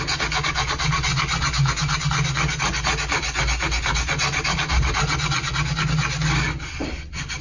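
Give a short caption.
Steel knife blade scraping back and forth on a diamond sharpening plate in rapid rasping strokes, grinding metal off to thin the bevel. The strokes stop briefly a few times.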